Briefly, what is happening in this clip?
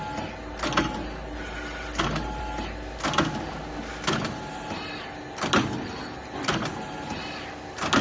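CNC servo tube bending machine bending steel tube into car headrest frames.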